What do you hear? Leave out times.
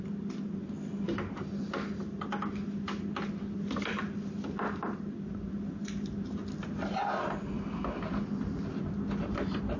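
Small clicks, taps and rustles of hands handling wiring and metal connectors on an open power amplifier chassis, over a steady low hum.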